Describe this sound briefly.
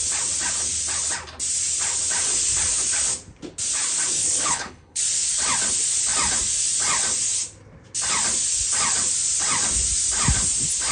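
Airless paint sprayer spraying.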